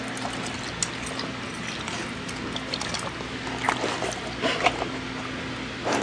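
A standard poodle panting quietly and licking right at the microphone, tired after a bout of zoomies; a few soft wet mouth noises come in the second half.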